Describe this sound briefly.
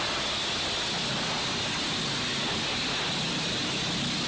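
Vintage motorcycle engine running hard as the bike circles the wooden wall of death. The sound is loud and heavily distorted, a dense hiss over a faint, wavering engine note.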